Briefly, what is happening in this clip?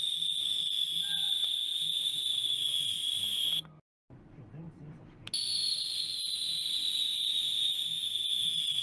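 High-pitched steady whistle from a rechargeable 50 kHz ultrasonic cleaner driving a glass bottle of tap water.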